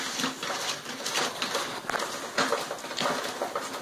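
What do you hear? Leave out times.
Cardboard box and plastic packaging being handled: irregular rustling, crinkling and light knocks.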